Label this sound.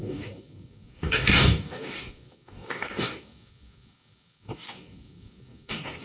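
knocks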